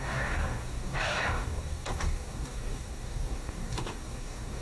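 A man breathing out heavily twice, winded from dancing, followed by a few faint clicks.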